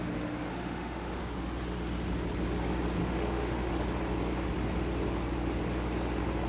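Steady humming buzz of a CO2 laser engraver's support equipment running together: its small electromagnetic air compressor for the air assist, the water-cooling pump and the exhaust fan, while the machine engraves.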